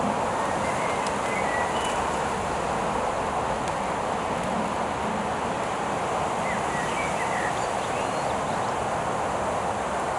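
Steady outdoor ambience of wind and rustling foliage, with a few faint bird chirps about a second or two in and again near the end.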